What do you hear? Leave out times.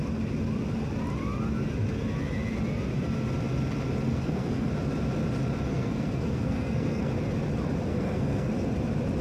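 Airliner cabin noise during descent: a steady roar of engines and airflow with a low hum.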